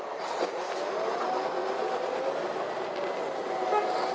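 Cabin sound of a MAN Lion's City G articulated city bus under way: a steady running noise with whining tones that rise and fall in pitch, and a short sharp knock about half a second in.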